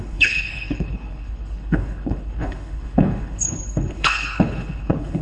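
Flexible plastic squeegee rubbing and squeaking over wet paint protection film, with sharp squeaks about half a second in and just past four seconds, between scattered light taps and knocks from handling.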